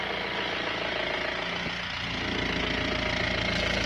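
A vehicle engine idling steadily.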